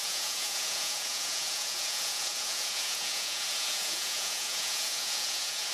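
Smoked chicken wings sizzling in butter and melting jalapeno pepper jelly in a hot stainless steel pan: a steady frying hiss.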